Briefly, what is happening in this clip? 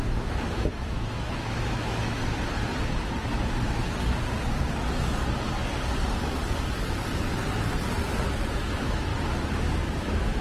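City street traffic on a wet road.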